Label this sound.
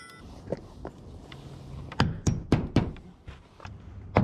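hammer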